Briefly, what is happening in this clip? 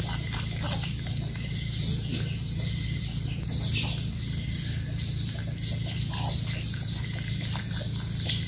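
Birds chirping now and then over a steady low hum, with scattered faint ticks.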